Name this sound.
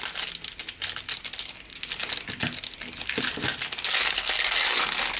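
plastic wrap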